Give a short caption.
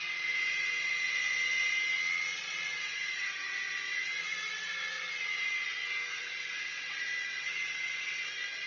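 U809 micro RC coaxial helicopter in flight: its small electric motors and twin rotors make a steady high-pitched whine, the pitch wavering a few times. The motors' pinion gears, freshly super-glued to the shafts, are holding, and it flies properly.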